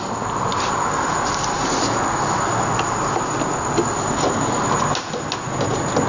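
Hand screwdriver driving small screws into plastic scooter body trim: a few faint ticks, then two sharp clicks near the end, over a steady background hiss with a thin high-pitched whine.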